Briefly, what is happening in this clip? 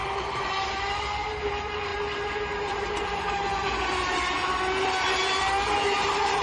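Electric motor and propeller of a HobbyKing Aquaholic V2 RC boat whining steadily at speed, growing louder as it comes close.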